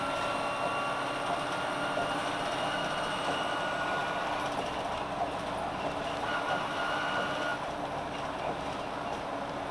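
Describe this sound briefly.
A 1999 Nova Bus RTS-06 transit bus with a Detroit Diesel Series 50 engine and ZF Ecomat transmission running under way.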